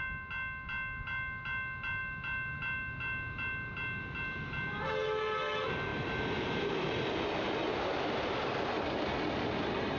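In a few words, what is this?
level crossing bell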